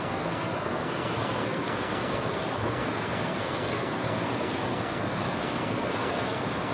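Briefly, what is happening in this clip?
Steady rush of creek water tumbling over rocks, a loud, even hiss that never changes.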